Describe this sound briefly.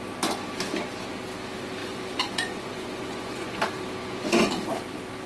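Metal slotted spoon clinking, knocking and scraping against a black kadai as bread upma is served out of it, in irregular taps.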